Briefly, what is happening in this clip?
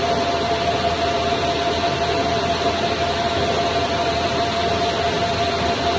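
CO2 laser marking machine running while it burns a logo into a wood board.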